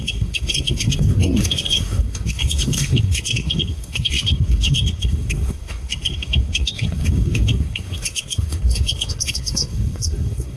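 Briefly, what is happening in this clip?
European goldfinch calling: quick, repeated twittering chirps that run on almost without a break. A low rumble swells and fades underneath.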